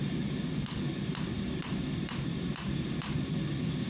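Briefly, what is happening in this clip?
Hand hammer striking a long steel blade on a block anvil.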